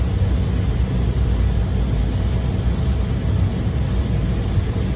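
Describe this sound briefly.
Cabin noise of an Embraer E175 rolling along the runway just after landing: a steady low rumble from the wheels and its underwing turbofan engines, with a faint steady whine.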